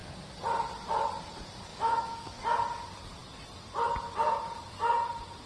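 A dog barking: seven short barks, in two pairs and then a group of three.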